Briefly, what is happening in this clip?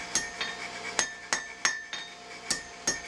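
Hand hammer striking a hot steel bar on an anvil in runs of blows, each blow ringing.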